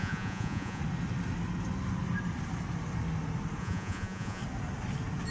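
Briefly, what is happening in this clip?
Steady background din of a busy indoor amusement hall.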